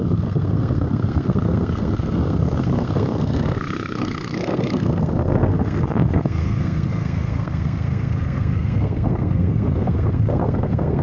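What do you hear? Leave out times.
A vehicle's engine running steadily while it travels.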